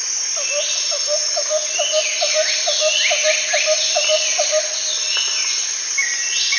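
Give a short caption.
Chorus of birds and insects.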